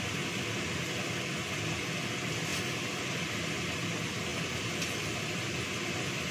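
Steady machine hum with a hiss over it, unchanging throughout, with a couple of faint ticks partway through.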